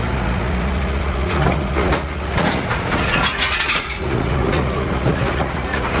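An engine idling steadily, fading out about two seconds in. Then a run of clattering knocks and crashes, as of wood, metal and glass being broken, densest about two and a half to four seconds in.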